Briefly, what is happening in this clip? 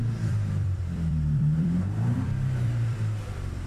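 Jaguar F-Type's 2.0-litre four-cylinder engine revved from idle in about five throttle blips, each rising and falling back, through a Ragazzon aftermarket exhaust with a free-flow centre section and its exhaust valve open.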